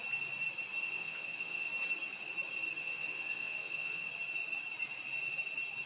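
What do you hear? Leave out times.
Steady, high-pitched drone of an insect chorus in the forest, two high pitches held unbroken.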